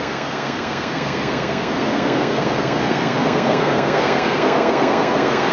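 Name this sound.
noise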